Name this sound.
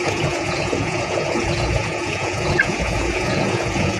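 junglefowl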